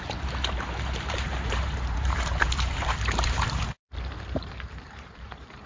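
A hooked trout splashing and thrashing at the surface as it is played in close to the bank, over a steady low rumble of wind on the microphone. The splashing stops abruptly about three and a half seconds in, leaving quieter wind noise.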